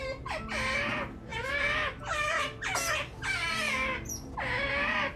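Asian small-clawed otter pups calling: a quick run of about nine or ten high squeaky calls, each falling in pitch, roughly two a second.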